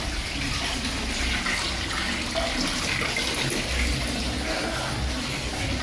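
Water from a small fountain splashing steadily.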